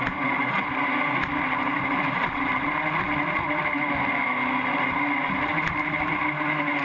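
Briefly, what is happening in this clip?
RC speed boat's motor running at speed, a steady whine heard close up from a camera on the hull, with water rushing and splashing past.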